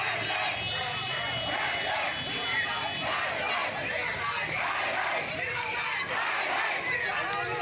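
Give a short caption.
A large celebrating crowd of marchers shouting together, many voices overlapping in a steady, dense mass.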